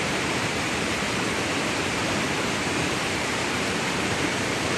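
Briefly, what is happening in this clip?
A river in flood rushing through rapids and around submerged tree trunks: a steady, unbroken rush of churning whitewater.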